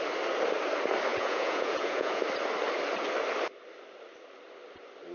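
Rushing river water, a loud steady wash with small scattered clicks, that cuts off abruptly about three seconds in, leaving a much quieter outdoor background.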